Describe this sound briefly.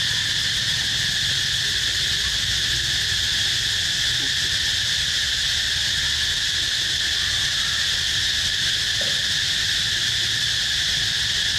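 Steady chorus of insects, a shrill high drone that holds constant without a break.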